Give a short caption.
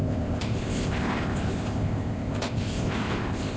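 Automatic vertical weighing-and-bagging machine running.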